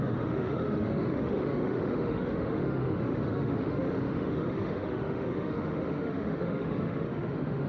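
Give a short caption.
Motorcycle ridden slowly through dense traffic, heard from on the bike: a steady rumble of its engine mixed with the noise of the surrounding cars and motorbikes.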